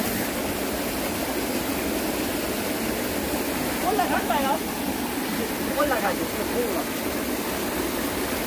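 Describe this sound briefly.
Small mountain stream running over rocks: a steady rushing of water.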